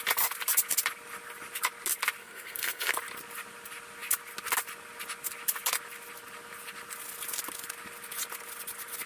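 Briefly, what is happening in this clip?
Scattered light clicks, taps and knocks of hand tools and hardwood pieces being handled on a workbench, with one-handed bar clamps being set on the board, over a faint steady hum.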